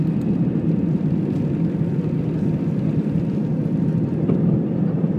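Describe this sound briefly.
Airbus A319-112's CFM56 turbofan engines at takeoff thrust, heard inside the cabin over the wing: a steady, loud engine noise with faint steady whining tones above it, through the takeoff roll and climb-out.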